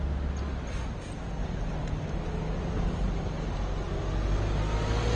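Busy city street traffic noise heard from a bicycle, with the steady low hum of a double-decker bus engine running close alongside, growing louder near the end.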